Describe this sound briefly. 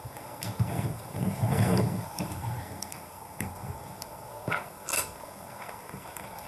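Plastic K'nex rods and connectors being handled and snapped together: scattered sharp clicks with soft rustling of parts between them.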